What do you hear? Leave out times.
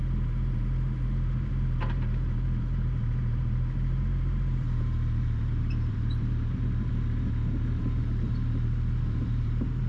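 Diesel engine of a compact track loader running steadily at a constant speed, with scattered light clanks.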